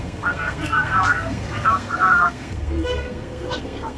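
Passers-by talking close by on a busy city street, over traffic noise; a low vehicle rumble rises about three seconds in.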